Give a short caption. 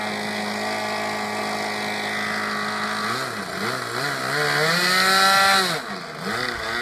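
Small glow engine of an Escapade RC model airplane running on the ground, its pitch swinging up and down over and over as the throttle is opened and closed.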